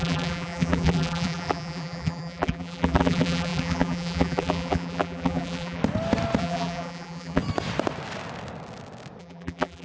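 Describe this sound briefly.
Consumer firework cakes firing.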